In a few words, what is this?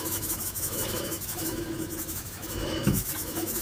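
spice shaker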